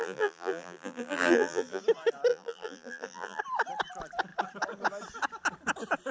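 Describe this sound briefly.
Water sloshing and clicking against a waterproof action-camera housing bobbing at the lake surface, with people's voices and bursts of laughter over it.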